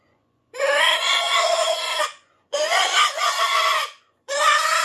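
Little T Pro Series coon squaller, a mouth-blown reed call that imitates a raccoon, blown in three long squalls of about a second and a half each, the third starting near the end.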